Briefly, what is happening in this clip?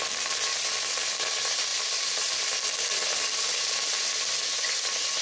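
Fresh curry leaves sizzling in hot oil and ghee in an aluminium pressure cooker.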